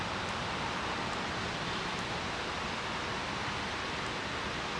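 Steady, even hiss of background noise, with no distinct events.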